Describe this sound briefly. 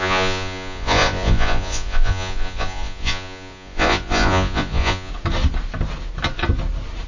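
Scattered clicks and knocks as metal parts are handled and a screwdriver turns small screws, fitting an electric fan and its painted shroud to an aluminium radiator.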